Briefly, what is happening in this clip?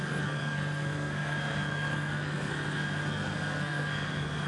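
Steady drone of a BushCaddy R-80 floatplane's Rotax 912 flat-four engine and propeller in cruise, heard from inside the cockpit.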